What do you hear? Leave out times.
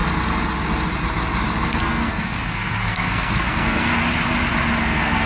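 Diesel engine of a backhoe loader bogged down in mud, running loudly, its speed rising and falling again and again as the machine works its arm and bucket.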